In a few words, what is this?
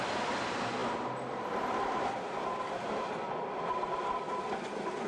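tram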